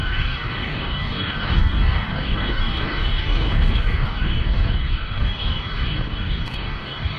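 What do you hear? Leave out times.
Hush-kitted Pratt & Whitney JT8D turbofans of a Boeing 727-21 at taxi power.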